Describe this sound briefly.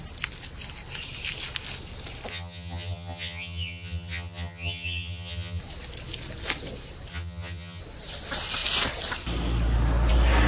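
Light clicks and rustles of bamboo stakes and twine being handled while a bean trellis is tied.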